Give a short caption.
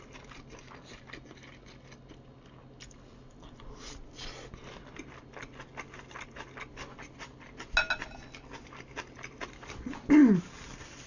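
Metal cutlery clinking and scraping against a bowl.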